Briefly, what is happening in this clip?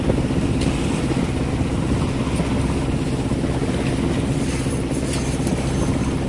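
A sailing yacht's inboard engine running steadily with a low drone, under wind buffeting the microphone and the wash of choppy waves.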